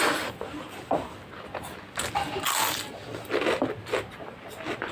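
Close-up eating sounds of a woman eating spicy tomato rice with her hand: chewing and short, sharp mouth noises with quiet gaps between them, the loudest about two and a half seconds in.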